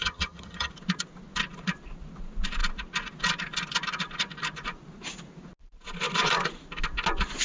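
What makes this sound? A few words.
bicycle cassette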